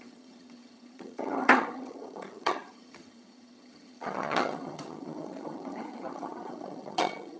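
Wooden baby push walker rolling and bumping across a hardwood floor: short stretches of wheels rolling and scraping, and a few sharp knocks.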